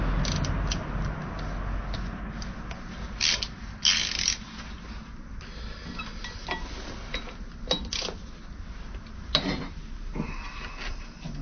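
Ratchet wrench clicking and hand tools clinking while bolts on a Deutz DX90 tractor's flywheel are worked loose, with scattered sharp ticks and a louder clatter about three and a half seconds in.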